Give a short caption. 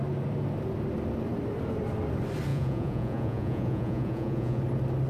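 A Gillig BRT clean-diesel transit bus heard from inside the passenger cabin while it drives. The engine and drivetrain run steadily, their note rising and falling as the bus speeds up and slows.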